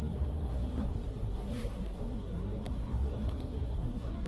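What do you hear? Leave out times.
Volvo B7TL bus's diesel engine running under way, heard from inside the passenger saloon as a steady low drone with slight shifts in pitch.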